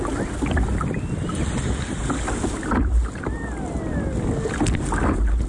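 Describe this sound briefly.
Sea water splashing over a sit-on-top kayak's bow in breaking surf, with wind buffeting the microphone.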